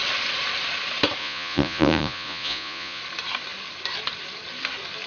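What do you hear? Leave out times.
Water sizzling in a hot pot of rice and red lentils toasted in oil, the hiss dying down as the water stops boiling off. A spoon stirs through it.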